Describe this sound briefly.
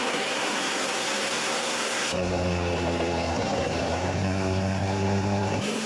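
Tractor- and truck-pulling engines running hard under load in a quick montage.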